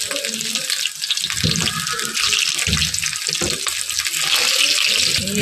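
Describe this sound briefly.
Flour-dough vegetable rolls frying in hot oil in a pan: a steady bubbling sizzle, with occasional light clicks as a ladle turns them.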